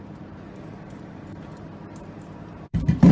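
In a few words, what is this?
water tap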